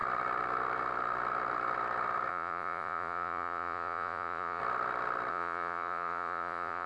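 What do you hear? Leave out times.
Powered paraglider's engine and propeller running steadily at cruise in flight.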